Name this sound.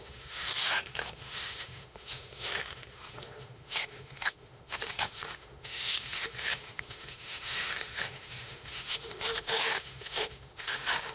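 trowel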